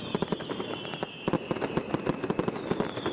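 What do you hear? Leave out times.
Mascletà firework barrage: a dense, rapid run of firecracker and salute-shell bangs.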